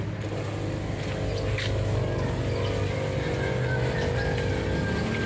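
A small motor running with a steady low hum and a faint high whine, with a single sharp click about one and a half seconds in.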